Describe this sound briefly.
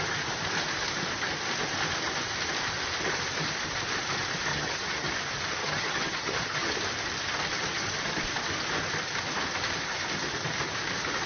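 Heavy hail pelting down, a loud, steady, unbroken hiss of countless small impacts.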